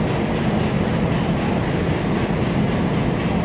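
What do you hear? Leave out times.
Train running along the track beside the platform, its wheels on the rails giving a steady noise with some clickety-clack.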